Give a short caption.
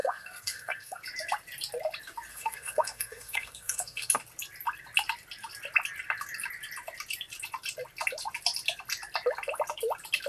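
Small bamboo waterwheel trickling water into a shallow pond, with many small drips and splashes in quick, irregular succession.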